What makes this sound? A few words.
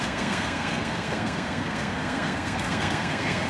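freight train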